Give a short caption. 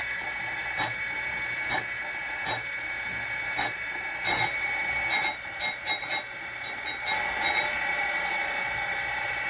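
Surface grinder running, its spinning grinding wheel and the shop's phase converter making a steady multi-tone whine.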